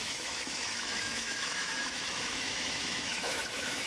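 Second extract of coconut milk poured in a steady stream into a pan of ada and melted jaggery, a continuous splashing gush of liquid.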